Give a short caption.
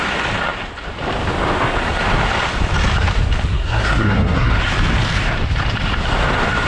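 Wind rushing and buffeting over the microphone of a camera carried downhill by a moving skier, with the hiss and scrape of skis sliding over packed snow.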